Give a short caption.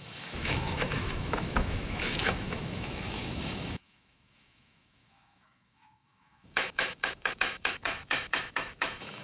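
Kitchen handling sounds.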